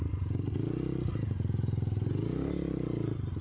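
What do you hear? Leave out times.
Dirt bike engine running on a rough trail, its revs rising and falling over and over as the rider works the throttle.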